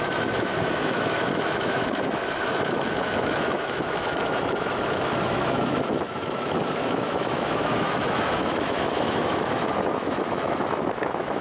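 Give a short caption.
Honda CB1300's inline-four engine running steadily while riding, mixed with wind and road noise on the bike-mounted microphone.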